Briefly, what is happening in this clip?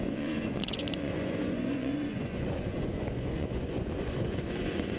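2005 Yamaha YZ250's single-cylinder two-stroke engine under way off-road, its pitch climbing and falling over and over as the throttle is worked through the gears.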